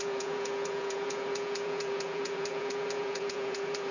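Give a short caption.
TIG welding arc from an EWM Tetrix 300 AC/DC inverter burning on stainless steel in DC pulse mode, without filler: a steady hum with a fast, even ticking from the current pulses.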